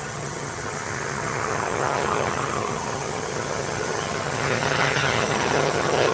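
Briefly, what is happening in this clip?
Nose Electric Railway train running past on the nearby line.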